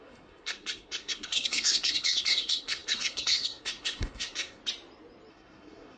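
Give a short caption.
Olive-backed sunbird singing.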